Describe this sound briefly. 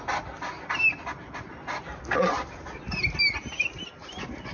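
Large dogs panting rapidly in their kennels, a quick even rhythm of breaths.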